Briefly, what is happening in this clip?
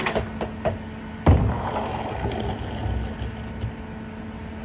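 Rear-loader garbage truck's diesel engine held at a steady raised speed while the packer compacts a Christmas tree in the hopper.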